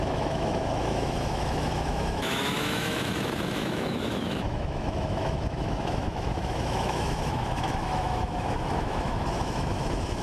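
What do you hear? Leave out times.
Racing kart engine running hard, heard from onboard, its pitch rising and falling as the revs change through the corners, over a constant rumble on the microphone.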